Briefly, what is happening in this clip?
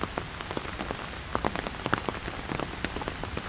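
Steady rain.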